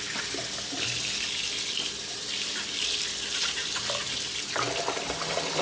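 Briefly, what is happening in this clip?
Quick scrubbing strokes of a long brush in a plastic tub of soapy water, with a few knocks of plastic.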